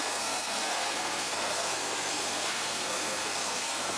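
Steady, loud hiss of a wet-market fish stall, with faint voices in the background.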